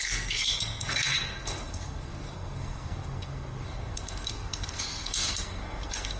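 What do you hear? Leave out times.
Metal lock parts clinking, clicking and rattling in irregular bursts as a Brava 3062 storeroom knob lock set is handled and taken apart for fitting.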